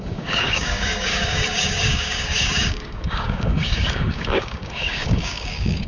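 Mechanical whirring with clicking from the kayak's fishing gear, from about half a second to two and a half seconds in, followed by irregular low knocks.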